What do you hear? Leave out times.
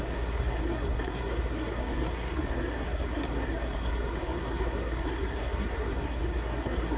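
Steady low machine hum with a whine of steady tones, running at an even level throughout, with a few short sharp clicks scattered through it: computer mouse clicks as a PDF is opened.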